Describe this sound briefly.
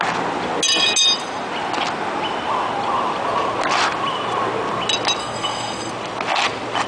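Pair of metal sai clinking and ringing as they are spun and flipped in the hands.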